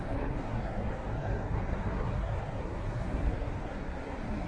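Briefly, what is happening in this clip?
Motorbike engine running steadily under way, heard from the rider's seat along with wind rush and road noise.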